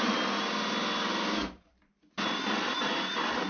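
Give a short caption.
Electric drill motor running with a steady high whine while drilling holes.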